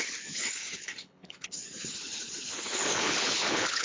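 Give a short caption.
Handheld Makita circular saw cutting through aluminium sheet.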